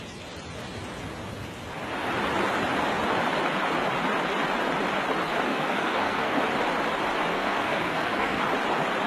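Steady rushing water noise that grows louder about two seconds in and drops away at the end.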